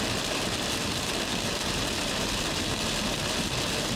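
Heavy rain hitting a car's roof and windshield, heard from inside the cabin as a steady hiss, with a low engine and road rumble underneath.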